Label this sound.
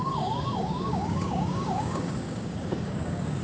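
ambulance siren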